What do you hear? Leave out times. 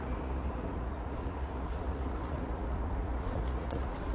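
Steady low outdoor rumble.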